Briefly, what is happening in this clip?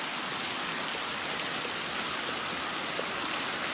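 Steady splashing hiss of water from a pond fountain.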